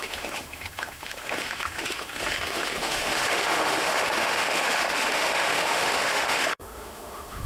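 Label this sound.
geese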